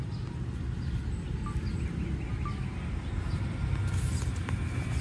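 Steady low rumbling background noise with a few faint, short bird chirps about two and three seconds in.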